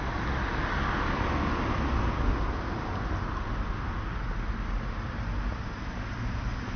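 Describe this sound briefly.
Street traffic noise: a steady low rumble.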